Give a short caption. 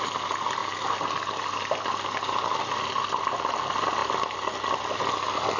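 Wood grubs deep-frying in a saucepan of hot vegetable oil.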